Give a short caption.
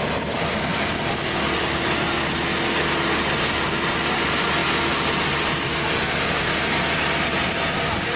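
Engine of a Starke amphibious backhoe dredger running as the machine drives on its steel crawler tracks, a steady mechanical din with the clatter of the tracks.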